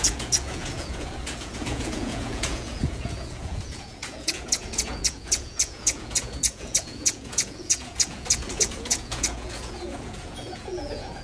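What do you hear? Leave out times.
A flock of domestic pigeons cooing repeatedly.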